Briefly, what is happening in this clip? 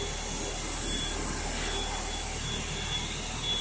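Machinery of a cable extrusion line running in a factory hall: a steady whirring noise over a low electrical hum, with a thin high whine that flickers on and off.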